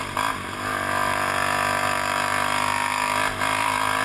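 ATV engine running at steady high revs under way on a dirt trail, heard from a camera mounted on the quad itself, with rushing air noise over the engine. It comes in suddenly and holds an even pitch.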